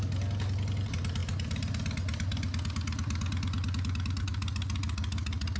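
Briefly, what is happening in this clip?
Motorcycle engine idling loudly.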